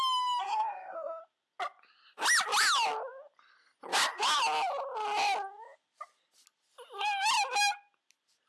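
Yorkshire terrier howling: about five drawn-out howls with short gaps, the first sliding down in pitch, the later ones rising and falling.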